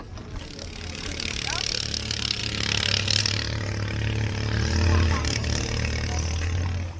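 A motor engine running steadily, growing louder to a peak a little past the middle, then dropping away about six and a half seconds in, with people's voices around it.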